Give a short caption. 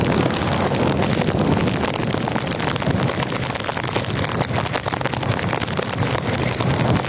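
Heavy tropical downpour: a steady, dense hiss of rain on the wet road, with wind buffeting the microphone and traffic noise underneath.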